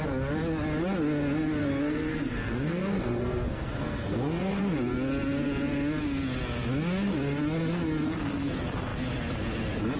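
Husqvarna TC250 two-stroke motocross bike engine on track, revving hard and changing pitch constantly with the throttle. The pitch drops sharply and climbs again several times, notably near the start, about halfway through and again a few seconds later.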